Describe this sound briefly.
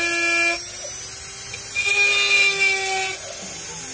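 Small handheld rotary tool with a fine bit cutting into a dry coconut shell: a steady high whine that shifts a little in pitch and loudness several times as the bit presses in and eases off.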